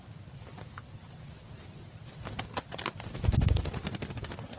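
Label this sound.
bird wings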